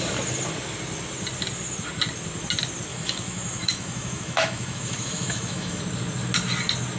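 Small metal clicks and ticks of a screwdriver tip working in the oiled bearing of an electric fan motor's end housing, irregular, with one sharper click about four seconds in. A steady low hum runs underneath.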